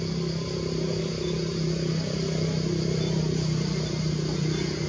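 A steady low motor hum at an unchanging pitch, like an engine running at constant speed, over a continuous higher hiss.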